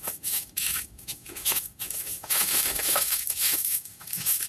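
Clear plastic bags wrapped around small speakers crinkling and rustling as they are handled and set down, in irregular bursts that are loudest a little after the middle.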